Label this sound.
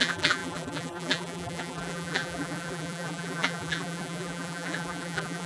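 clicks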